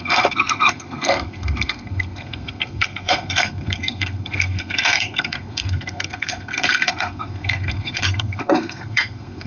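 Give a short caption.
Irregular small clicks, taps and scrapes of a plastic toy train cattle car being handled and pulled apart by hand.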